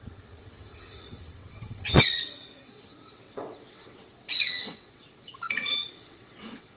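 Three short bird calls, the first the loudest, about a second or two apart.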